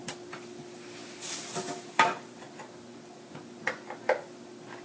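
Vidalia Chop Wizard dicer being worked on mushrooms: scattered plastic clacks and knocks, the loudest a sharp knock about four and a half seconds in, over a faint steady hum.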